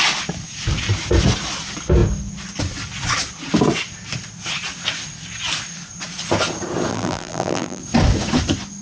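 Rear wheel of a Mercedes ML430 being worked off its hub and moved away: scattered knocks and thumps with shuffling, the two heaviest thumps about one and a half seconds in and again about seven and a half seconds in.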